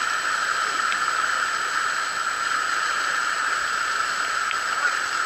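Small forest stream rushing over rocks and debris: a steady, even water noise.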